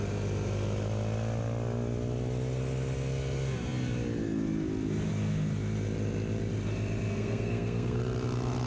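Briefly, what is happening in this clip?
Husqvarna FS450's 450 cc single-cylinder four-stroke engine running hard. Its revs climb and fall again and again as the bike accelerates down straights and slows into corners.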